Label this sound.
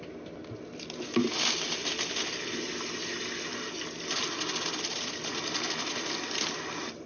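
knife chopping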